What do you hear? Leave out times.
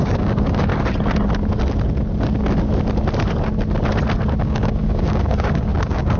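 Wind buffeting the microphone on a moving motorcycle, over the steady hum of the engine running at a constant cruising speed.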